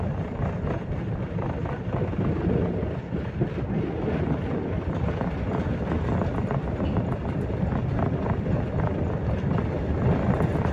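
RVZ-6M2 tram running along the rails, heard from inside the car: a steady rumble of wheels on track with light, rapid rattling.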